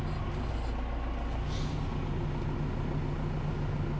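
Tractor's diesel engine running steadily at low revs, heard from inside the cab as an even low drone, with one short hiss about two seconds in.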